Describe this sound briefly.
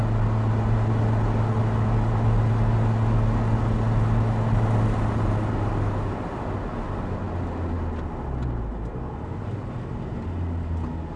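Opel Speedster Turbo's mid-mounted turbocharged four-cylinder engine pulling at steady revs, with tyre and road noise, heard from behind the seats of the open car.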